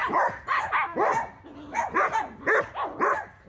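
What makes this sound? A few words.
puppy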